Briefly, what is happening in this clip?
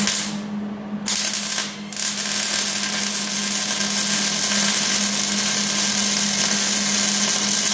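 Wire-feed (MIG) welder laying weld beads on a steel transmission crossmember bracket: a steady crackling hiss of the arc in three long runs with short pauses between, after a few brief tack bursts.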